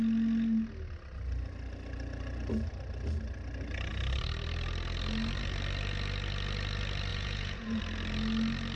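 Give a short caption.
Diesel engine of a 1979 Allis-Chalmers 715B loader backhoe running under load as the front bucket pushes snow.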